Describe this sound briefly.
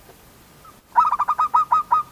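Zebra dove (perkutut) cooing.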